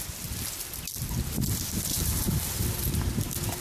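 African elephant feeding on a shrub, its trunk tearing at the leafy branches: rustling and crackling of twigs and foliage, with two sharp cracks about one and a half seconds in, over a constant low rumbling noise.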